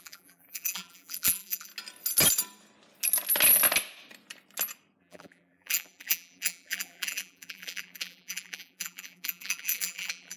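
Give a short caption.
Steel lifting chain and shackles clinking and rattling as they are handled.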